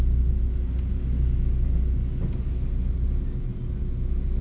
Changhua City, Changhua County - In the train compartment
In the train compartment